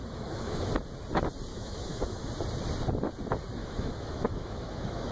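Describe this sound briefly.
Heavy nor'easter surf breaking and strong wind buffeting the microphone: a dense rushing noise that swells and eases, with a few short sharp pops.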